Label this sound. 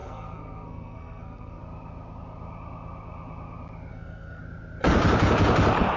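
autocannon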